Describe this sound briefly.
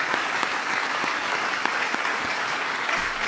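Large audience applauding, many hands clapping at a steady level.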